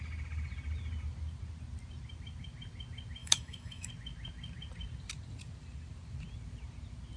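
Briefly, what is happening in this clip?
A bird trilling.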